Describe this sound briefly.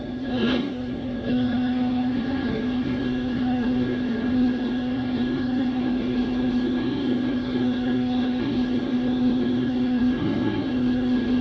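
Electric guitar left against its amplifier, droning in one steady held tone with many overtones.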